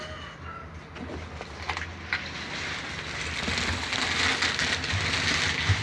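Burmese python hissing: a breathy hiss that builds from about halfway through and is loudest near the end.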